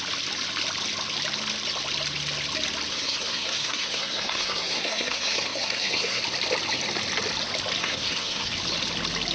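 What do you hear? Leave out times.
Water trickling and splashing steadily into a garden pond from a small inflow.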